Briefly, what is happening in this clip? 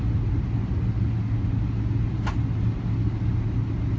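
Boeing 777 cabin noise heard from a window seat: a steady low drone of engines and airflow with a constant hum.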